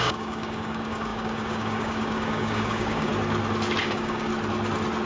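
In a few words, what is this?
motorcycle engine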